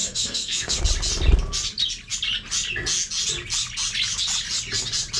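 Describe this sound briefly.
A flock of budgerigars chattering as they feed close by: a dense, unbroken run of quick chirps, warbles and clicks.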